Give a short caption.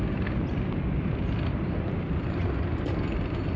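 Steady low rumble of distant city traffic.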